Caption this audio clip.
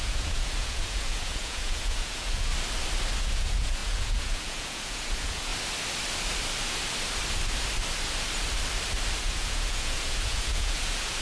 Soundscapes > Nature
Vlodrop-forest-ambience
This recording was made outside a wooden house in Vlodrop, in the Netherlands. It starts a bit windy, but there a many good trees dancing in the wind. Starting around minute 02:20, I come close to flowers and one can hear the bees coming and going.
forest, insects, trees, bees, nature